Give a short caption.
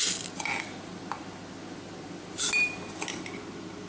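A metal teaspoon clinking and scraping against a sugar bowl and glass jars as sugar is spooned into the jars.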